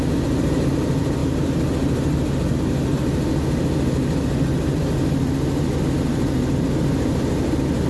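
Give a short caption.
Helicopter engine and rotor noise heard from inside the cabin: a steady low drone with a constant hum, unchanging in flight.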